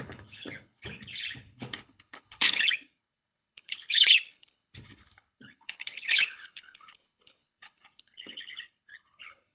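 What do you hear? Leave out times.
Lego pieces handled and pressed together close to the microphone: a rubber tyre worked onto a plastic wheel rim and wheels clicked onto the car, an irregular series of short clicks, scrapes and rubbing noises.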